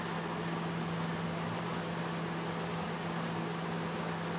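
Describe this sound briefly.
Fisher & Paykel AquaSmart top-load washing machine in its spin: the tub and clothes gathering speed, with a steady motor hum and the rush of the spinning tub.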